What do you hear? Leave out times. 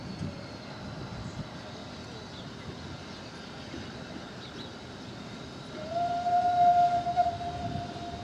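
Small saddle-tank steam locomotive moving slowly over the track.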